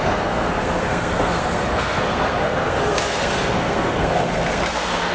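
Ice hockey game sound in an arena: a steady noisy wash from skates on the ice and the rink, with a sharp click about two and a half seconds in, such as a stick hitting the puck.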